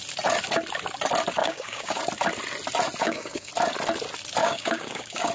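Water gushing from a cast-iron hand pump's spout and splashing over cupped hands and the ground, with short metallic clanks about twice a second from the pump handle being worked.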